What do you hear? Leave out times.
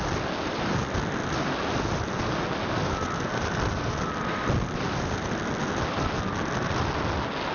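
Steady rush of wind over a camera mounted on a radio-controlled Twin Otter model in flight, with its two propellers running underneath.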